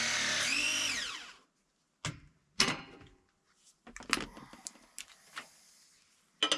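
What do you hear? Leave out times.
ProPress press tool crimping a copper fitting, its motor whirring steadily.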